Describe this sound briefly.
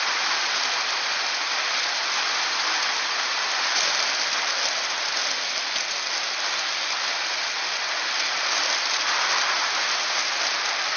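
Steady rattling hiss of a bicycle ride picked up by a camera mounted on the bike: tyre and vibration noise rolling along a paved bike path.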